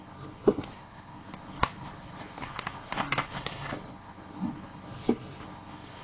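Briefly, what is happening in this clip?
Origami paper being folded and creased by hand: scattered soft rustles, crinkles and small taps.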